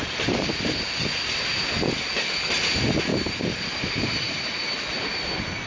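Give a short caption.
ČD class 560 electric multiple unit rolling slowly past through station trackwork.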